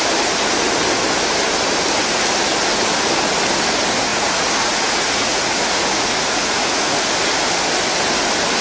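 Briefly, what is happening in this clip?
Steady rushing of a river in full flood, fast muddy water churning over rubble and rocks.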